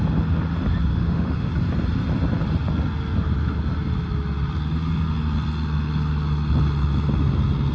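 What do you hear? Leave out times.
Kubota M6040SU tractor's four-cylinder diesel engine running steadily under load as it pulls a rotary tiller (rotavator) through the soil, with some wind on the microphone.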